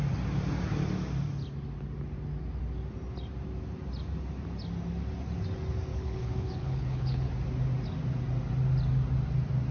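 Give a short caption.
City street traffic: cars and other motor vehicles running past, with a steady low engine rumble.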